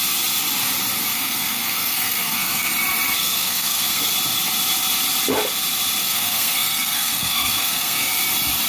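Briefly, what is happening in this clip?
Large vertical sawmill band saw running with a steady hiss and high whine while it rips a plank of timber fed along its table. A few sharp knocks of wood break in now and then.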